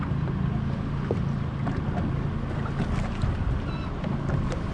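Boat motor running steadily with a low hum, with wind on the microphone. A single sharp click about a second in.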